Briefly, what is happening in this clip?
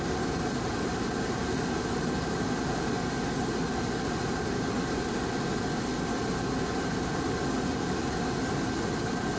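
Hankyu city bus running, heard from on board: a steady engine and road rumble with a faint, steady high whine, holding an even level throughout.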